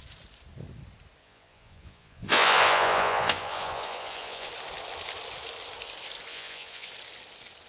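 A single gunshot about two and a half seconds in: a .410 buckshot shell fired from a homebuilt .45/.410 derringer, followed by a long echo that fades over several seconds. A second sharp crack comes about a second after the shot.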